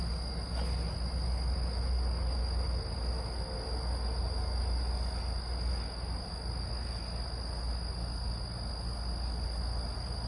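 Crickets singing in a steady high-pitched chorus over a steady low rumble.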